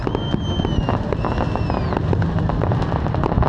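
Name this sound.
firecracker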